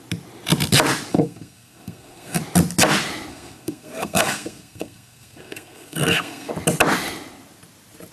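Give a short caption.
Chef's knife chopping a raw sweet potato into cubes on a plastic cutting board.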